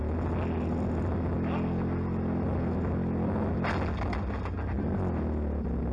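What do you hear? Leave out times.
Demolition derby car's engine heard from inside the stripped cabin, running and revving up and down again and again. Several sharp bangs of impacts come through.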